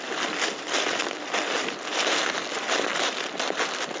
Champsecret, France - Chemin vers la rivière
We were two on this take, We wanted to make one take from the road through the forest path to get to the river.